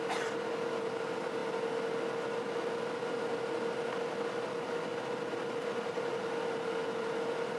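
Boeing 737-700 cabin noise on final approach: a steady rush of air and engine noise from the CFM56 turbofans, with a steady droning hum running through it.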